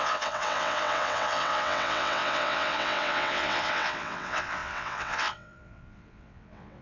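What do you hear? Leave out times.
Black+Decker cordless drill spinning a conical grinding stone against the edge of a bolt hole in a steel rail, chamfering it. Three short blips of the trigger come first.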